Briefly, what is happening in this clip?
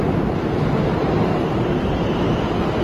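R188 subway train running past along the station platform: loud, steady wheel and track noise.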